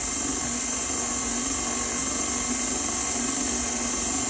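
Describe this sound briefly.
KitchenAid Artisan stand mixer running steadily on low speed, its dough hook working flour into bread dough, with a steady high-pitched motor whine.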